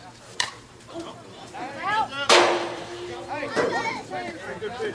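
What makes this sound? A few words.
softball bat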